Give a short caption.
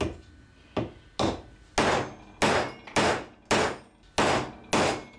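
Hammer blows on a steel drift rod driving the crimped-in crankshaft bearing out of a VéloSolex engine crankcase.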